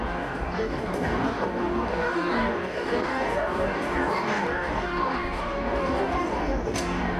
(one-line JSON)
{"title": "Partizanska cesta, Maribor, Slowenia - yard ambience, kids, 6pm bells", "date": "2017-03-30 18:00:00", "description": "kids and parents waiting in front of a house, other kids come & go. 6pm church bells\n(Sony PCM D50, Primo EM172)", "latitude": "46.56", "longitude": "15.65", "altitude": "276", "timezone": "Europe/Ljubljana"}